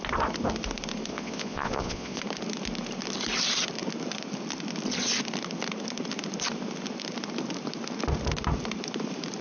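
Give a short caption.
Irregular crackling and popping over a steady hiss.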